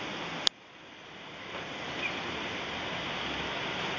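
A sharp click less than a second in, then a sudden drop to a soft, steady rushing street noise that slowly builds back up: traffic and street ambience at a tram junction.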